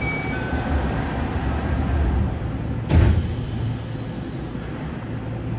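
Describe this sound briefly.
Yokohama Blue Line 3000R subway car.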